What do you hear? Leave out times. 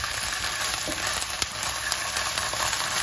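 Minced garlic and chopped red onion sizzling in hot olive oil in a ceramic-coated frying pan, stirred with a wooden spatula.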